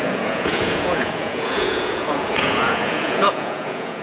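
Echoing din of a busy gym hall: overlapping background voices, with three short dull thuds about a second apart.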